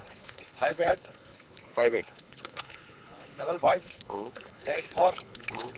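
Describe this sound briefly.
People talking in short phrases, with light metallic jingling and clinking running between the words.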